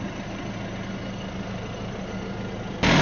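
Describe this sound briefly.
Alfa Romeo Giulia's 2.2 JTD four-cylinder turbodiesel idling steadily.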